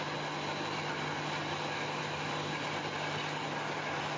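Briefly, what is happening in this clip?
Loud, steady rumble and rattle of heavy machinery running without a break.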